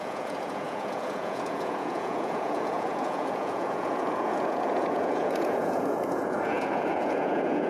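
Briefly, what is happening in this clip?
Jet airliner on landing approach, an Embraer E-Jet with twin CF34 turbofans, growing steadily louder as it nears and descends toward the runway. Several engine whine tones fall slowly in pitch as it passes.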